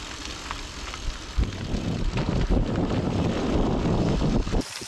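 Bicycle tyres rolling and crunching over a gravel road, with wind rumbling on the microphone as the bikes ride along. The sound breaks off abruptly near the end.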